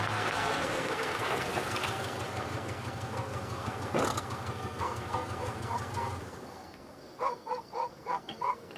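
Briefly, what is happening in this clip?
A car engine runs as the car pulls up.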